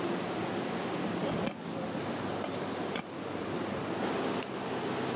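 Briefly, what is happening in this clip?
Steady rushing hiss of the flames under rows of clay cooking pots and of rice boiling in a claypot.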